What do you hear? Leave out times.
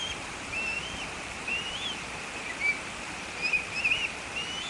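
Bald eaglet cheeping.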